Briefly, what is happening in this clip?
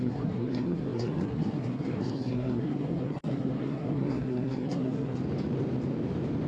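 Two-stroke Evinrude outboard running steadily at speed, mixed with the rush of water along the hull and wind.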